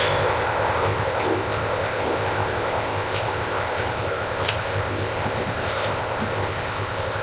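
Steady background hiss with a low hum, with a few faint clicks of food being mixed and eaten by hand from a metal plate.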